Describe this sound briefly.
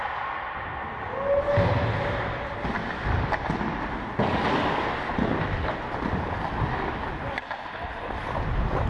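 Ice-hockey skates scraping and gliding on the ice, heard close up from the skating player, with scattered sharp knocks of sticks and puck and occasional voices on the ice.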